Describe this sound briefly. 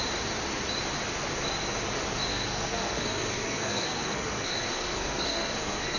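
Steady whirring hum at a covered platform beside a standing suburban EMU local train.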